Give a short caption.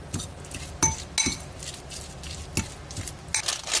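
A metal fork clinking and scraping against a ceramic bowl as boiled eggs are mashed with mayonnaise.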